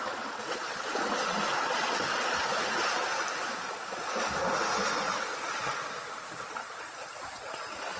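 Muddy stream water churning and splashing as two elephants wrestle in it, with one sharper, louder hit about two seconds in. The churning cuts off suddenly shortly before the end, leaving quieter water noise.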